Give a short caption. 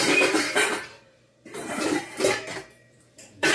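Pots, pans and other kitchenware clattering and knocking together as someone rummages through a lower kitchen cabinet, in three bouts with short pauses between.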